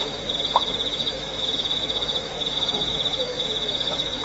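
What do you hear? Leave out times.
Night chorus of crickets: a continuous high-pitched trilling, with a few brief sharp chirps or ticks over it.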